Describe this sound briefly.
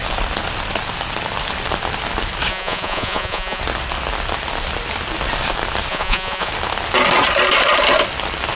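Steady light rain with many scattered drop ticks.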